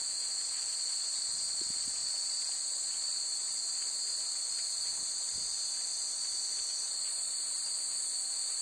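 Steady high-pitched chorus of evening insects, unbroken throughout.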